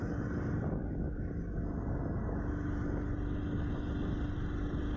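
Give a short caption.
A 1973 Tahiti jet boat's 4.8 L LS V8 and jet drive running steadily under way: a loud, constant drone with a steady hum through it.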